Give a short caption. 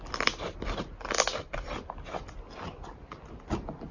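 Thick, glossy clay slime being mixed by hand with its clay topping, stretched, folded and pressed on a tabletop. It gives irregular sticky clicks and crackly pops in clusters with short pauses between.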